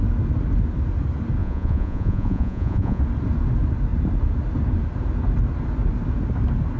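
Low, steady rumble of road and engine noise inside the cabin of a 2012 Nissan Sentra 2.0 driven at about 35 mph while accelerating.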